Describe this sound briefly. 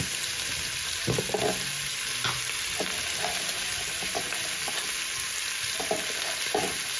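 Meat and onion sizzling as they sear in a stainless steel pressure-cooker pot, with a metal spoon now and then knocking against the pot as they are stirred.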